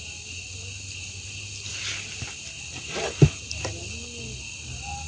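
Crickets trilling steadily in the night air, over a faint low hum. A single short knock sounds about three and a half seconds in.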